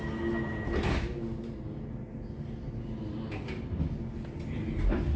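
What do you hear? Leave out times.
Subway car's sliding doors closing. A steady high warning tone sounds.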